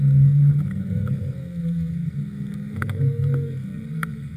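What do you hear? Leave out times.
Muffled underwater sound picked up by a GoPro in its waterproof housing on a deep-drop rig: a low hum that wavers up and down in pitch in slow swells, with scattered sharp clicks throughout.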